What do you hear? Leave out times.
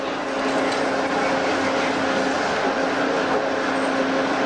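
Big Jack sawmill running: a steady machine hum under the noisy hiss of the saw.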